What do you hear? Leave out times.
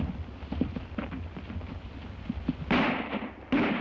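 Gunshots.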